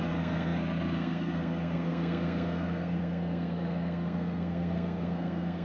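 Big articulated four-wheel-drive farm tractor's diesel engine running steadily as it tows a folded soil finisher down the road, a low drone that eases off slightly as the tractor moves away.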